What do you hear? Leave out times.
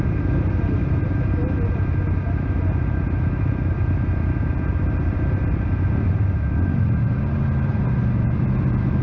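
ATV engine running steadily with a steady drone.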